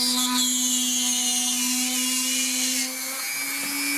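Rotary tool mounted in a drill press stand, running with a steady whine as its bit bores into a baked polymer clay bead. A higher cutting noise rides over the motor from about half a second in until about three seconds, then the motor runs on alone.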